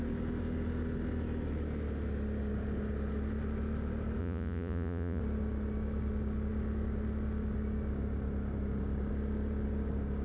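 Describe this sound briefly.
ATV engine running steadily under way.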